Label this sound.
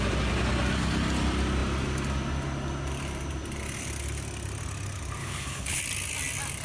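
vehicle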